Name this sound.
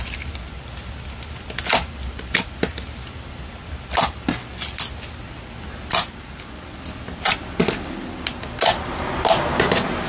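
slime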